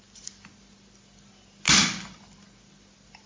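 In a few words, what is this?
watch crystal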